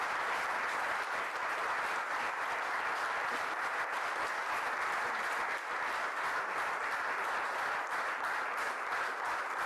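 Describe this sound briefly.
An audience applauding.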